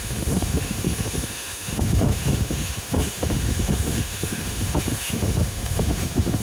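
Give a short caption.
Handheld power drill with a cylindrical grinding bit running against stone, smoothing the edges of a carved relief.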